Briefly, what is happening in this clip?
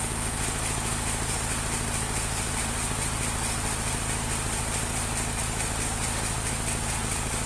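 Portable band sawmill's engine running steadily, not under load, with no cut being made.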